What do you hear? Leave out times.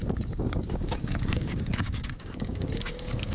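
Rapid clatter of clicks and knocks in a small aluminum boat while a pickerel is fought.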